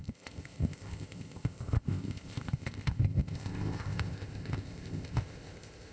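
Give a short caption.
Muffled underwater sound picked up by a Canon SD750 compact camera in a waterproof housing.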